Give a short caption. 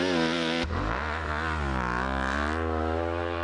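Yamaha Ténéré 700's parallel-twin engine revving up and down as it is ridden off-road, its pitch rising and falling with the throttle.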